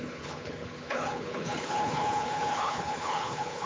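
A workshop machine running with a steady mechanical din. About a second in there is a knock, the noise grows louder, and a steady high whine sets in.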